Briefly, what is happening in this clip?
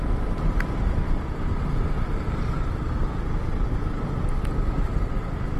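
Steady rush of wind and road noise from a motorcycle riding at speed, heavy in the low end and loud throughout.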